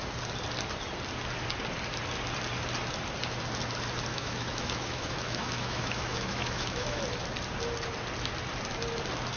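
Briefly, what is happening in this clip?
Steady rain falling onto a wet paved surface and its puddles, under a steady low hum.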